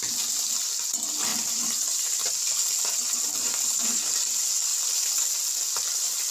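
Small mourola fish frying in hot mustard oil in an aluminium kadai, a steady high sizzle, with a steel spatula scraping and clinking against the pan now and then as the fish are turned.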